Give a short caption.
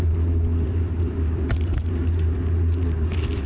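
Steady low rumble of wind and road noise on an action camera riding on a moving bicycle.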